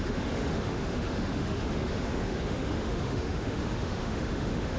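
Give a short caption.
Steady rush of wind and road noise from a moving car, heard through the camera's microphone with wind buffeting it.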